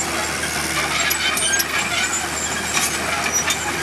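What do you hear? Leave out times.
Komatsu D41PX crawler bulldozer's diesel engine running steadily under load, with the clinking and clatter of its steel tracks as it pushes red gravel.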